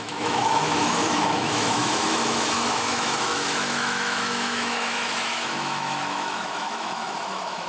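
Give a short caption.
Corded reciprocating saw cutting through the sheet-steel side of a Ford F100 pickup bed.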